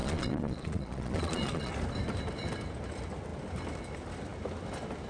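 Toyota Tacoma 4x4 pickup rolling slowly over a rough dirt road: a steady rumble with the body rattling, a few sharp knocks in the first couple of seconds and some faint squeaks.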